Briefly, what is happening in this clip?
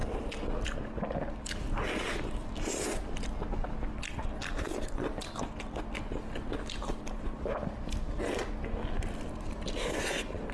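Close-miked eating sounds.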